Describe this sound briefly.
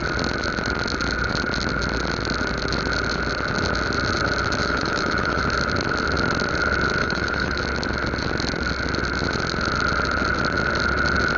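Yamaha Lagenda 115Z underbone motorcycle's small four-stroke single running steadily while riding slowly past jammed traffic, its engine note blended with steady road noise.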